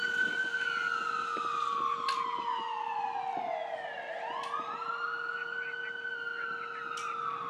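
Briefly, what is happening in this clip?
Seagrave fire engine pulling out with its engine running.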